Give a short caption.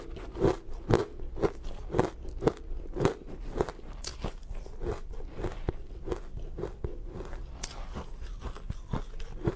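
Close-miked crunchy chewing: a mouthful of green, powder-coated chunks crunched between the teeth.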